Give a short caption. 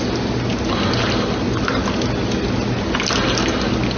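A silicone spatula stirs thick, creamy chili in a Crofton enameled cast iron Dutch oven, giving soft wet squelching and slopping, with scattered light clicks of the spatula against the pot. A faint steady hum sits underneath.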